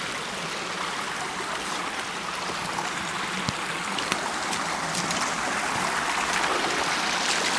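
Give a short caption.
Shallow woodland stream running over rocks and small cascades, a steady rushing of water that grows gradually louder.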